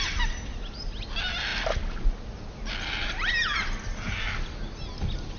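Wild birds calling in several short bursts of whistled notes that sweep up and down in pitch, over a low steady rumble.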